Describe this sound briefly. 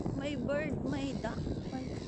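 Gulls calling.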